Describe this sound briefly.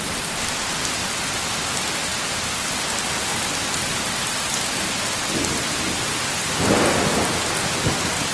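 Thunderstorm.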